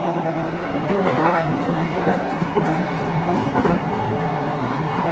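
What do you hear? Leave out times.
Running sound heard aboard the motor car of a JR East E129 series electric train (KuMoHa E129-9): a motor whine that rises slowly in pitch as the train gathers speed, over a steady rumble with irregular clacks of the wheels on the rails.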